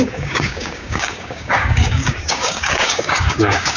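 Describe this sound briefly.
Footsteps of several people walking through dry fallen leaves, an irregular run of crunches and rustles, with faint indistinct voices.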